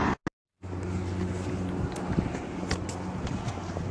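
Outdoor street sound with a steady low hum and a few scattered ticks and footsteps on paving, broken by a brief cut to silence about half a second in.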